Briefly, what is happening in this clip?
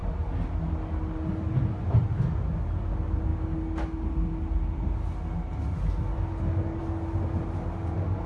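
Running noise inside a moving 485-series electric train car: a steady low rumble of the wheels on the track.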